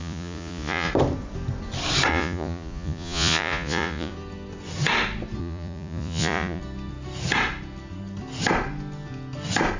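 A chef's knife slicing a white radish (mu) into thick rounds on a wooden cutting board. Each stroke is a crisp crunch through the root down to the board, about one slice a second, starting about half a second in.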